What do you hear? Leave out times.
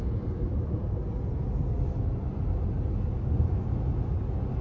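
Road and engine noise heard inside the cabin of a car driving at expressway speed: a steady low rumble with a few faint clicks.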